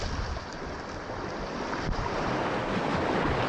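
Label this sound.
ocean waves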